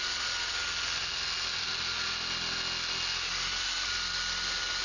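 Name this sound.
reciprocating saw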